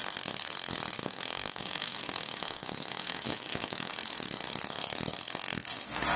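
Wire-feed gas-shielded arc welding: the arc crackles and sputters steadily as the welder weaves a finishing pass on steel plate. Near the end the crackle gives way to a steadier hum.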